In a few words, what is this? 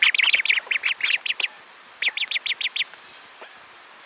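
duckling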